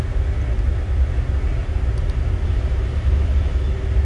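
Steady low background rumble with a constant hum, and a faint click about two seconds in.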